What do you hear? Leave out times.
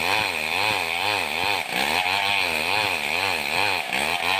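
Two-stroke chainsaw ripping a madang log lengthwise into planks. The engine runs steadily under load.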